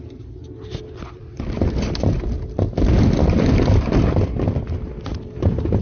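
Shuffling and rustling of a person moving about and handling a dog's leash close to the microphone, with a few light knocks. It swells about one and a half seconds in, is loudest around the middle, and fades again.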